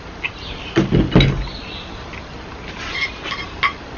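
Two dull knocks on the table about a second in, a plastic sauce bottle being set down, then a few light clicks of cutlery on plates.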